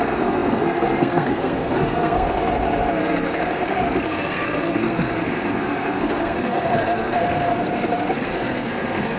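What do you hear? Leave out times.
RC rock crawler's 550 brushed electric motor and gear drivetrain whining as it crawls over rocks.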